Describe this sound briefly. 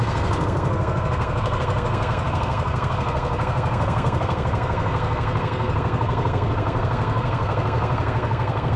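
The engine of a small motorized outrigger boat running steadily, with a fast, even pulsing beat.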